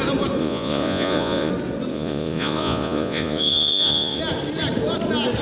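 Several voices of coaches and spectators calling out and talking over one another, echoing in a large sports hall. Short knocks and squeaks come from the wrestlers on the mat, with a short high tone about three and a half seconds in.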